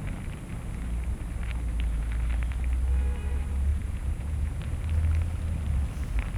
Poznan, Wilda district, yard of closed car school - contact microphones
sounds of ants in their hill. someone had JrF contact microphones plugged into their zoom recorder and left headphones on the ground. recording is made by placing sony d50 mics into one of the earpieces of the headphones. the surrounding sound got picked up anyway. Chris Watson unwittingly cutting into my recording by talking to other workshop participants.